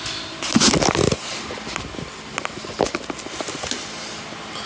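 Handling noise from a phone that is filming as it is picked up and moved: a short rustle about a second in, then a few scattered light clicks and knocks.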